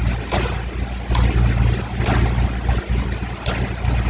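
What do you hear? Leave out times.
Computer mouse buttons clicking: about nine sharp single clicks at uneven intervals while a picture is resized and dragged on screen, over a faint low steady hum.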